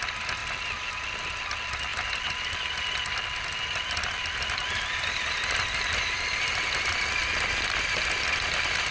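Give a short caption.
Electric motor and gears of an RC car (Tamiya Wild Willy II) whining as it drives.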